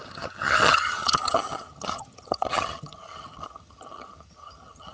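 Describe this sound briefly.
Water sloshing and gurgling around a scuba diver's camera housing at the surface and under it, with scattered knocks and scrapes throughout.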